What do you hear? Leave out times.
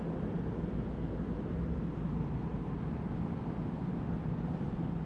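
Steady mechanical hum with a low drone and a constant rushing noise over it, unchanging throughout.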